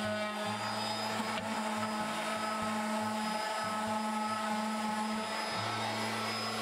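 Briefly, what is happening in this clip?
Electric random orbital sander running on plywood.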